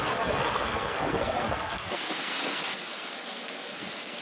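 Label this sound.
flowing water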